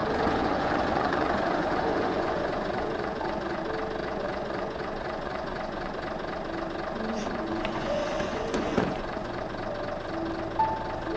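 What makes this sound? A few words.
bus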